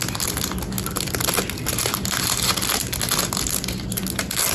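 Soft crinkling and rustling of packaging as a pin is unwrapped, with a string of small irregular clicks and a louder rustle near the end.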